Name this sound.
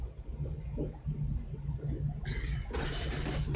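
furnace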